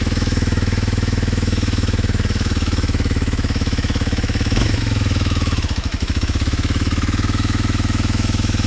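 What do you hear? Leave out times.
Kawasaki KLX 230 dirt bike's single-cylinder four-stroke engine running at low, steady revs, with only brief small changes in its note a few times.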